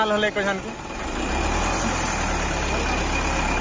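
Brief voices, then a motor vehicle's engine idling, a steady low rumble from about a second in that cuts off suddenly just before the end.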